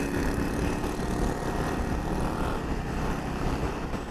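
Bajaj Dominar 400 motorcycle's single-cylinder engine running steadily on the move, under heavy wind noise on the microphone.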